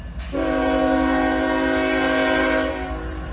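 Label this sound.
train horn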